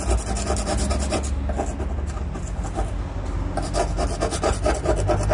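Metal scraper blade scraping rust off the painted steel cargo floor of a Subaru Sambar van in quick, repeated strokes.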